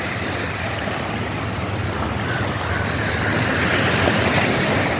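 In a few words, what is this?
surf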